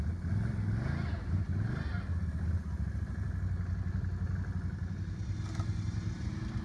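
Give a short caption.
ATV engines running and revving as the quads churn through a muddy water hole.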